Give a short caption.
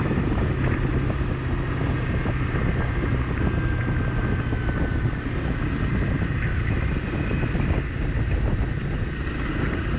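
Honda CRF250 Rally's single-cylinder engine running steadily while the motorcycle rides along a dirt road, with wind buffeting the microphone.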